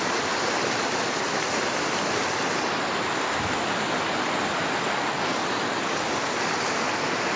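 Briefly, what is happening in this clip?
Rocky mountain river rushing through shallow rapids around boulders: a loud, steady wash of white water.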